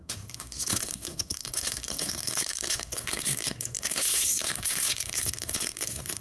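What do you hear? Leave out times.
A foil Yu-Gi-Oh booster pack wrapper being torn open by hand.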